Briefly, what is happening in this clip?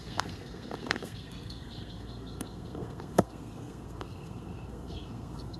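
Light scuffling and rustling of a puppy and kitten play-wrestling in dirt and grass.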